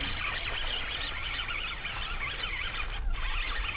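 Baitcasting reel being cranked as a hooked largemouth bass is reeled in, with wind rumbling steadily on the microphone.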